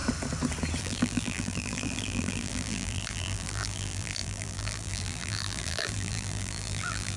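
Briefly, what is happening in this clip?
Duct tape being pulled off its roll and pressed around the rim of a plastic 2-liter soda bottle: scattered light crinkles and taps of handling, with a few sharp snaps of tape.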